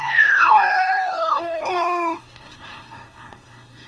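A long, high-pitched squealing voice that climbs briefly and then glides steadily down in pitch, ending abruptly about two and a half seconds in.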